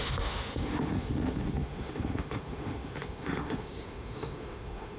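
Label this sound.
kitten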